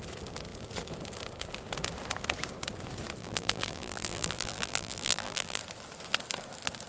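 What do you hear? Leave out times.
Birch bark and a bundle of green birch twigs burning.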